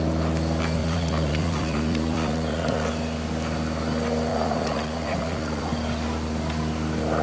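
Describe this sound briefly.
A steady low hum with several even tones, under faint hoofbeats of a ridden horse moving on the sand footing of an arena.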